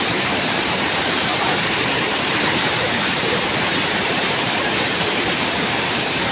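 Steady rushing of a swollen, muddy river in flood, its fast floodwater churning past.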